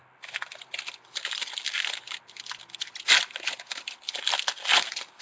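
A 2011 Panini Certified football card pack's foil wrapper being torn open and crinkled by hand. It is a run of sharp crackles and rustles, loudest a little past three seconds in and again around five seconds.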